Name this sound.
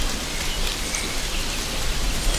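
outdoor ambience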